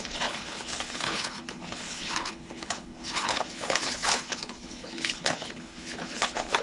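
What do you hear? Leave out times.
Plastic-gloved hands smoothing wet acrylic paint over a canvas in a foil pan.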